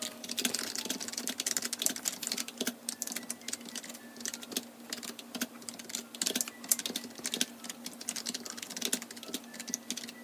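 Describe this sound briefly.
Typing on a computer keyboard: a fast, irregular run of faint key clicks with short pauses, over a low steady hum.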